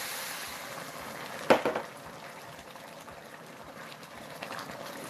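Hot water poured into a hot cast-iron pot of rice and lamb, its hiss quickly fading as the liquid settles and bubbles while a silicone spatula stirs it. A couple of sharp knocks sound about two seconds in.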